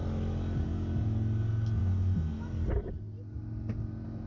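Motor vehicle engine running with a steady low drone, which stops abruptly about three seconds in and leaves a quieter background.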